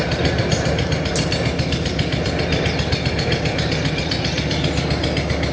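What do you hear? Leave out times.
Steady low rumble of a running engine or motor in the background.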